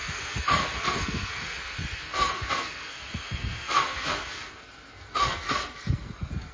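Small steam tank locomotive working slowly, sharp exhaust chuffs coming in pairs about every second and a half over a steady hiss of steam.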